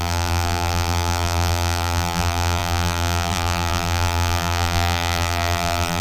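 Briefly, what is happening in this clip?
An engine running steadily, a continuous low rumble.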